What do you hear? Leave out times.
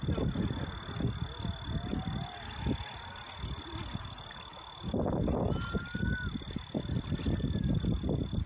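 Distant roar of a Falcon 9 first stage's nine Merlin engines, arriving long after liftoff as a low rumbling crackle in uneven surges.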